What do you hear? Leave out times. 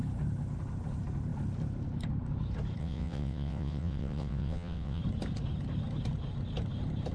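Steady low rumble of wind on the microphone and water slapping against a small boat on open sea, with a few faint clicks scattered through it.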